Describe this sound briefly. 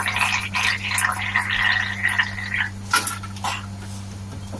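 A woman gargling with diluted Rotokan herbal rinse to soothe a sore throat.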